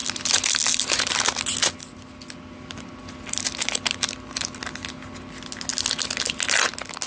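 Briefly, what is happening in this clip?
Foil Pokémon booster pack wrapper being crinkled and torn open by hand, in two spells of bursts of crinkling and tearing, the later one as the cards are pulled out of the wrapper.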